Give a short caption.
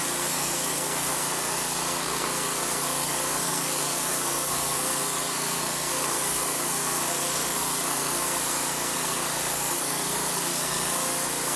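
Pressure washer running steadily, its motor and pump droning without a break under the hiss of the high-pressure water jet striking concrete.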